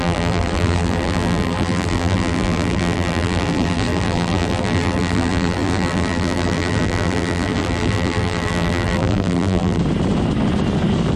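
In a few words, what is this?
kart engine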